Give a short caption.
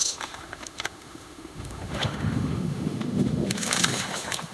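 Water sloshing and splashing around an angler's legs as he wades in a shallow river, coming in uneven bursts.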